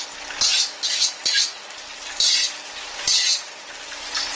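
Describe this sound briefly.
Hot cooking oil sizzling steadily.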